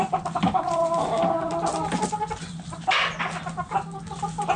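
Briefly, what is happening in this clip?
Backyard hens clucking on and off.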